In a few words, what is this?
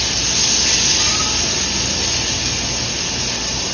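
background noise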